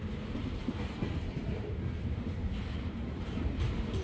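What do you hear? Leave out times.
Freight train of high-sided trash gondolas rolling past close by: a steady loud rumble with the wheels clacking rhythmically over the rail joints.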